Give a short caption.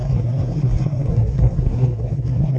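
Wind rushing over the microphone of a camera mounted on a cyclocross bike's handlebar at speed, a steady low rumble mixed with the bike's tyre and road noise.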